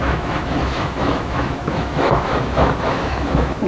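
Soft, irregular rubbing and handling of a damp, foamy microfibre cloth as it is wiped over a faux-leather cushion to lift off soap foam, with one sharper short sound a little past the middle.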